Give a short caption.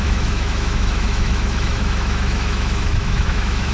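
Ford 3600 tractor's three-cylinder engine idling steadily, parked with its logging winch on the back.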